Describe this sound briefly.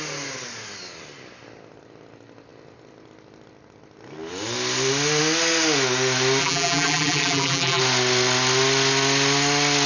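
Gas-powered pole saw revving up and running at high, steady speed while cutting tree limbs.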